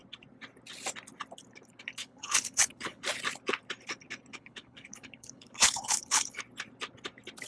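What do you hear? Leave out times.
Potato chips (Lay's Texas BBQ) crunched and chewed close to the microphone: a long run of sharp, irregular crunches, some of them loud. Chips also rustle and scrape as they are picked up off the board.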